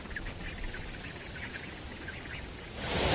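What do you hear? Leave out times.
Chickens clucking quietly.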